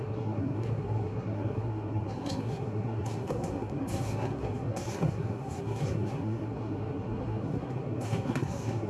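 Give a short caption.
Plastic sand toys, a scoop-strainer and a small shovel, scraping and crunching through kinetic sand in a plastic tub.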